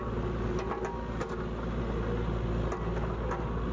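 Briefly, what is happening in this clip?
Kubota KX040-4 mini excavator's four-cylinder diesel engine running under load as the machine tracks and works its boom, with a steady whine and scattered clanks.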